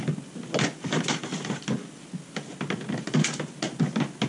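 Irregular light clicks and knocks as a transducer cable is fed down through a hole in a plastic kayak hull and handled against the hull, with louder knocks about a second in and a little past three seconds.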